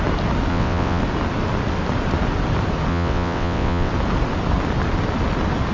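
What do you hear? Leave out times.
Heavy rain falling steadily over flooded rice paddies and vegetation, an even, unbroken hiss.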